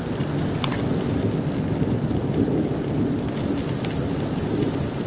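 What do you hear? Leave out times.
Steady rain falling through a thunderstorm, with thunder rumbling under it and swelling several times.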